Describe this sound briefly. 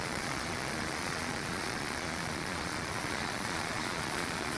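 A brook in flood, brown with mud, pours out of a concrete spillway chute and churns into standing waves below it. The water makes a steady rush.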